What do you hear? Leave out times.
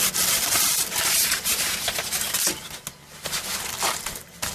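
Thin plastic film wrapping crinkling and tearing as it is pulled off a packaged fabric bag.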